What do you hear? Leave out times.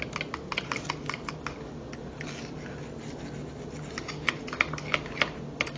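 Fork stirring and whisking a thin sauce in a small bowl.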